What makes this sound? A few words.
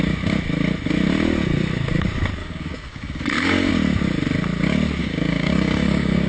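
dirt bike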